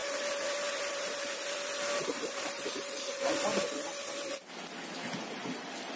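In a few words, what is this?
steel rods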